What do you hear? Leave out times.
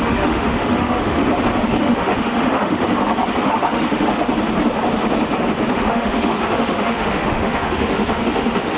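LNER A3 Pacific 'Flying Scotsman', with a Schools class 4-4-0 banking at the rear, working a passenger train hard up a steep 1-in-60 gradient; the steam exhaust and the running of the train fade as it climbs away.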